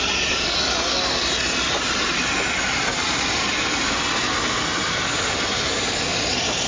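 Steady, fairly loud airport apron noise at an open aircraft door: an even rush of jet and ground-equipment noise across all pitches, with no breaks.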